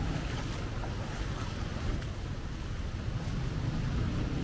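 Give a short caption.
Heavy rain on a flooded city street.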